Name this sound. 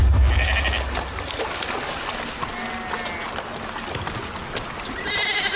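sheep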